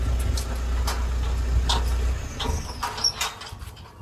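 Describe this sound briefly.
A steady low rumble with scattered knocks and scrapes as a top-loading washing machine is shuffled across a concrete driveway.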